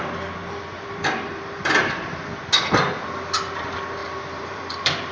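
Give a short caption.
A series of sharp, short knocks at irregular intervals, about nine in all, over a faint steady hum.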